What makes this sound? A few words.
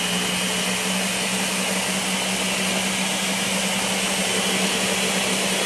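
blender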